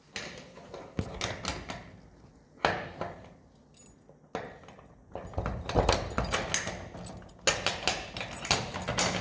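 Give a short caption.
A corrugated steel roll-up storage-unit door being unlocked and raised.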